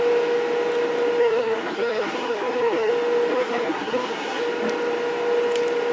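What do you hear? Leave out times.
Cooling fan of a Stahlwerk MIG 135 M IGBT inverter welder running with a steady hum while the machine is switched on.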